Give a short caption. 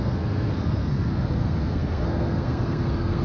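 KTM 1290 Super Duke R's V-twin engine, fitted with an Austin Racing exhaust, running steadily under way.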